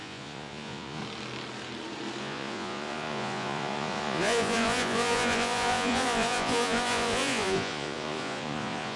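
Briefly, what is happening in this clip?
Dirt-track stock cars racing around the oval as a pack, their engines running and revving continuously.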